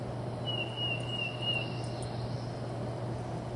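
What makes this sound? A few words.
bird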